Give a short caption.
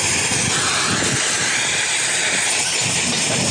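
Gas torch flame hissing steadily as it heats a joint in steel tricycle-frame tubing.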